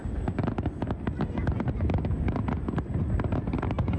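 Aerial fireworks barrage: many shells bursting in quick succession, a dense run of overlapping bangs and crackles over a continuous low rumble.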